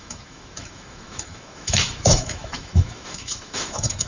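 Scattered clicks and taps of a computer keyboard and mouse: faint at first, then a cluster of louder, sharper clicks from about two seconds in.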